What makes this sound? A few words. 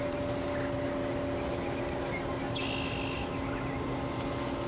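ambient noise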